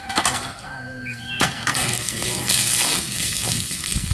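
A few sharp knocks and scrapes of a shovel digging stony soil, then from about two seconds in a steady sizzle and crackle of whole chickens grilling on wire mesh over a fire.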